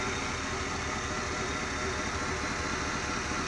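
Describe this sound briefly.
Chevy C1500 pickup's V8 engine running steadily at idle, heard up close in the open engine bay.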